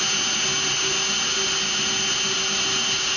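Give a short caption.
High-speed spindle of a GRAVOS M3K260 CNC mill, its axes driven by three-phase steppers, running steadily with a fine engraving cutter cutting lettering into a metal plate. It makes a steady high whine with several held tones.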